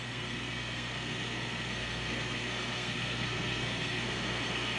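Speaker of a 1971 Zenith hybrid color television (12B13C52 chassis) giving a steady hiss with a low hum, slowly getting louder as the sound comes up. No high-voltage crackle comes with it, because the set has no high voltage.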